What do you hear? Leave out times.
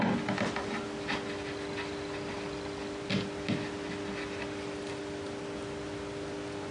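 A few light clicks and taps as thin metal wires are handled against a wooden workbench.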